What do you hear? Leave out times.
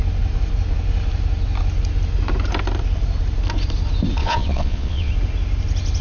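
Outdoor background.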